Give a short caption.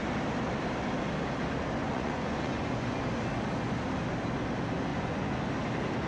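CSX intermodal freight train passing.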